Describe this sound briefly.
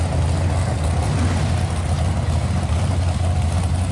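Camaro drag car's engine rumbling heavily at the starting line.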